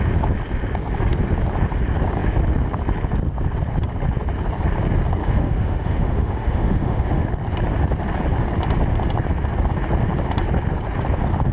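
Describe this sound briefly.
Wind buffeting an action camera's microphone during a fast mountain bike descent, over the rumble of the tyres rolling on the road. Scattered small clicks and rattles run through it.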